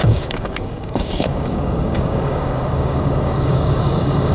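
A large cardboard box set down in a car's rear cargo area with one heavy thump and a few lighter knocks, followed by a steady low hum.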